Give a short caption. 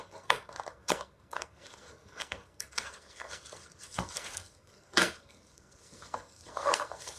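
Cardboard packaging being handled and opened: the box's end flap is pried and pulled open, with irregular rustling, scraping and sharp clicks.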